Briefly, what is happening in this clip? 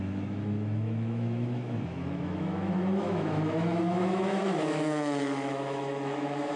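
Tuned high-powered performance cars accelerating flat out in side-by-side roll races, engines revving hard, each engine note climbing through the gears with dips at the shifts.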